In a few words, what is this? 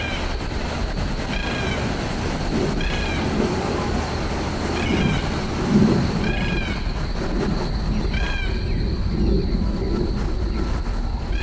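bird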